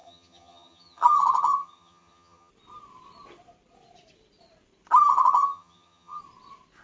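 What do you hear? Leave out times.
Zebra dove (perkutut) cooing: about ten loud, short trilled coos in two runs.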